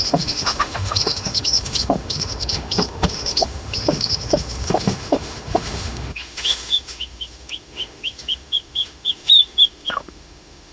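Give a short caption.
Mother hens clucking to their chicks while the chicks peep.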